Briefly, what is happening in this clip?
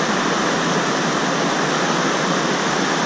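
Steady rush of river water running over rocks: an even hiss that holds level without a break.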